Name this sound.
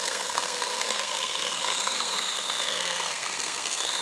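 chainsaw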